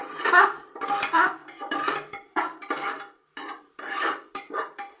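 Metal spatula scraping and clattering around the inside of a pressure cooker, stirring a masala of onions and spices frying in oil, in uneven strokes about two a second.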